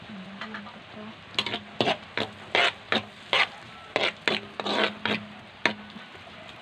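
Sliced garlic and red onion sizzling in butter in a black pan, with a spatula scraping and knocking against the pan a dozen or so times as they are stirred, mostly between about one and a half and five and a half seconds in.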